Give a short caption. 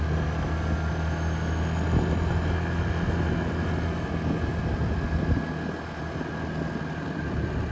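Yamaha Grizzly 450 ATV's single-cylinder four-stroke engine running while riding, its pitch shifting up and down several times as the throttle changes.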